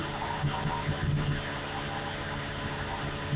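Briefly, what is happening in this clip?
Steady low mechanical hum of background noise.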